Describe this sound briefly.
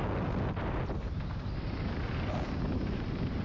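Downhill mountain bike ridden fast over a rocky, stony trail, heard from a camera on the bike or rider: steady wind noise on the microphone.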